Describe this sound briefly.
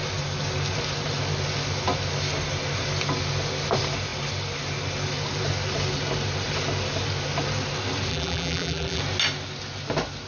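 Marinated pork spareribs sizzling as they fry in their sauce in a pan, stirred with a wooden spatula. A few light knocks of the spatula against the pan.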